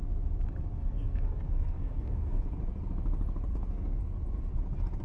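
Loud, steady low rumble of a car's engine and tyres on the road, heard from inside the cabin while driving.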